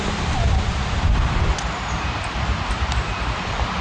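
Outdoor ambience with wind buffeting the microphone, a fluctuating low rumble under a steady hiss, and a few faint small ticks from hands handling the fishing rig.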